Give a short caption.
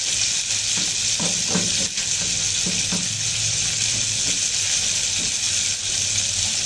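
Salmon frying in oil in a pan over low heat, with a steady sizzle. A utensil scrapes and knocks against the pan now and then.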